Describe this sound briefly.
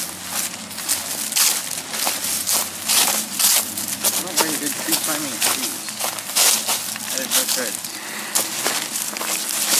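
Footsteps crunching through dry grass and leaf litter and pushing through brush: an irregular run of crackles and rustles from leaves and twigs underfoot and against the body.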